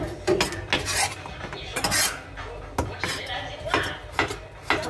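Kitchen knife cutting a cucumber on a cutting board: sharp knocks of the blade against the board about once a second, with two longer scraping strokes in the first half.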